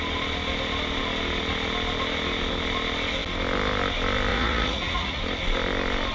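Honda CRF250L's 250 cc single-cylinder four-stroke engine running steadily under way, then revs rising and falling repeatedly from about three and a half seconds in.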